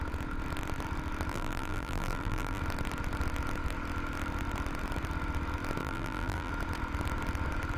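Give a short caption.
Dual-sport motorcycle engine running at a steady cruise on a rough dirt track, with wind rumble on the camera microphone.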